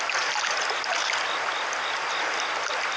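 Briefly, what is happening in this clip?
A hooked carp struggling at the surface in shallow water.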